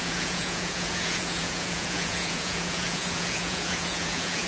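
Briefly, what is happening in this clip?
Mountain stream water rushing steadily in a valley.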